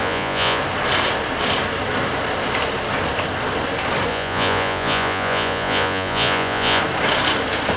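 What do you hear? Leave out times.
Dm7 diesel railcar idling while standing, a steady engine hum with a thin high whine, heard from the cab.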